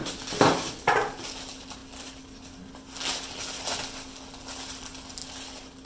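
Clear plastic zip bag of cotton swabs crinkling as it is picked up and opened. Two sharp crinkles come about half a second in, and more rustling follows a few seconds later.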